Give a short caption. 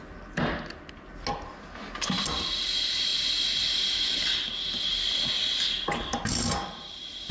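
Milling machine work: sharp clicks as a spot drill is fitted and tightened in the drill chuck.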